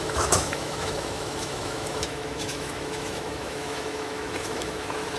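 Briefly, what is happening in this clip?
Perilla shoots being blanched in a stainless pot on an induction cooktop: a steady hum from the cooktop under light clinks and splashes as the greens go into the water and are stirred with chopsticks.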